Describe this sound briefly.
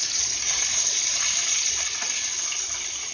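Sliced onions hitting hot oil and frying.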